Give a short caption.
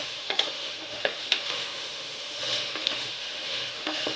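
Wooden spatula stirring chopped vegetables in oil in an aluminium pressure-cooker pot, the vegetables sizzling steadily as they sauté. The spatula scrapes the pot and knocks against it sharply a few times.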